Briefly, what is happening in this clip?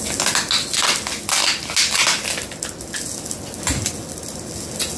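Red king crab leg shell being cut with kitchen scissors and pulled apart by hand: scattered cracks and crunches of shell.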